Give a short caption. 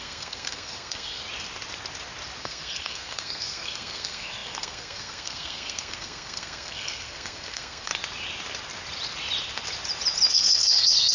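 Songbirds chirping and singing over a faint patter of rain.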